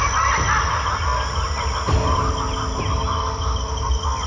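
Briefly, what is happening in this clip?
Many birds calling at once in a dense chatter, over a steady high-pitched tone and a low rumble.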